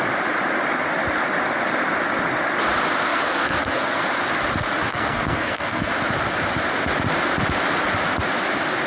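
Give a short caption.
Shallow, rocky stream rushing steadily over stones.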